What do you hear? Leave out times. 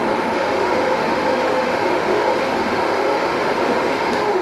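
Electric juicer motor running steadily while juicing celery, a constant whine over noise.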